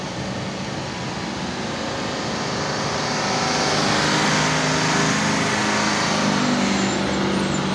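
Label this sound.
truck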